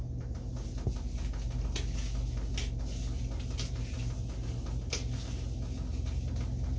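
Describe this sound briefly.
Shower water running and splashing while conditioner is rinsed out of hair by hand, with scattered sharp pats and drips over the steady spray.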